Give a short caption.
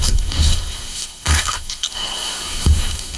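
Quarter-inch Delrin plastic rods being pulled with pliers out of cured plaster of Paris in a smoke canister and dropped into a small dish.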